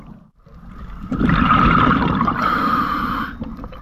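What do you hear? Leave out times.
Underwater sound of a diver.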